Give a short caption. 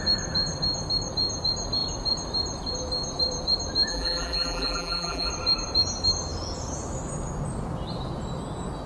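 Forest ambience.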